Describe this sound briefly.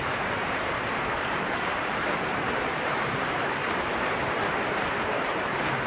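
Large theatre audience applauding.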